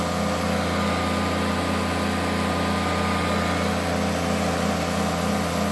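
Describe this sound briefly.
Hoover Decade 80 upright vacuum cleaner running steadily in its power surge (high-speed) mode. It runs with a vibration that the owner puts down to brushroll bearings worn by carpet freshener powder.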